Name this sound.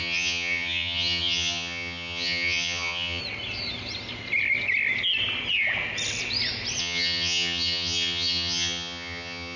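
bird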